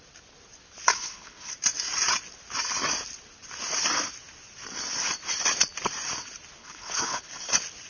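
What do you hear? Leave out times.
Hand auger's spiral steel blade scraping and crunching through soil as it is turned into the ground, in repeated gritty bursts with the turns, with occasional sharp clicks.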